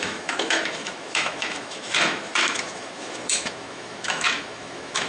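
Hard plastic parts of a die-cast model car clicking and knocking as the interior and chassis are fitted together and the body is set on. The knocks are faint and irregular, with the loudest pair about two and two and a half seconds in.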